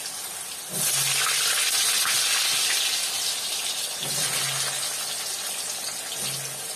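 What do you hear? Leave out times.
Cubed potatoes dropped into hot oil in a kadai, a few handfuls at a time: each drop sets off a sudden loud sizzle that settles into a steady frying hiss.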